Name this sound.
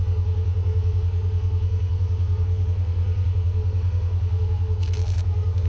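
UTV engine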